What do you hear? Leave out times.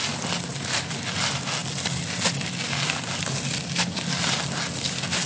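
Hands crushing and crumbling a dry lump of grey concrete into loose gravel and dust: a dense, gritty crunching with crumbs falling onto the heap.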